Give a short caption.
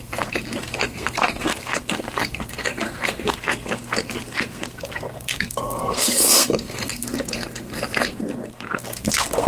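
Close-miked, wet mouth sounds of someone chewing food: a dense run of small sticky clicks and smacks.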